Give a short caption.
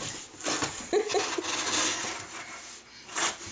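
Cardboard box rustling and scraping in irregular bursts as a toddler crawls through it on carpet.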